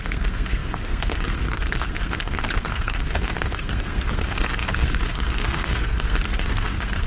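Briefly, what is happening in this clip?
Steady rain falling, with many small drops ticking sharply close by.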